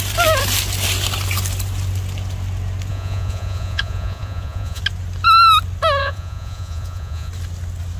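Infant macaque giving short, high-pitched wavering calls: two falling calls right at the start, and a louder warbling cluster about five and a half seconds in.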